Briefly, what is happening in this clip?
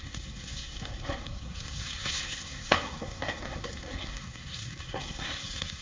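Peppered mackerel sizzling in a frying pan over an open campfire: a steady frying hiss with scattered sharp pops.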